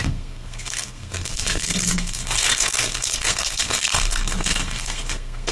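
A foil trading-card pack (Panini Certified football) being torn open and crinkled by hand: a dense crackle of foil that builds after about a second, is loudest through the middle, and fades near the end.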